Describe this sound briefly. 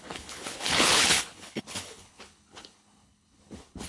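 Brown paper mailer rustling as a package is pulled open.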